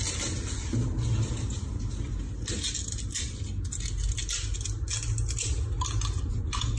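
A crisp fortune cookie being broken up by hand and its paper fortune slip pulled out: scattered light clicks and crackles at irregular intervals, over a low room hum.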